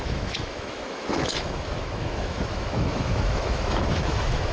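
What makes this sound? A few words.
wind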